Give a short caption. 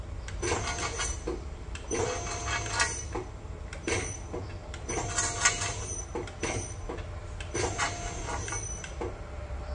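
Nargesa CC90 tube bender bending aluminium square tubing. Several short bursts of machine running and metal clatter come first.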